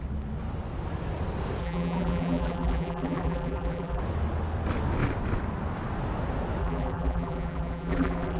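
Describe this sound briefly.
Riding noise picked up by a camera on a moving bicycle on city streets: a steady low rumble with traffic around, and a few sharp knocks and rattles from the bike.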